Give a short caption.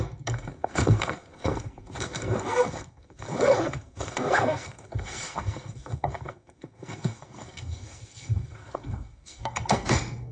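Crinkling and clicks of an insulated lunch bag being handled.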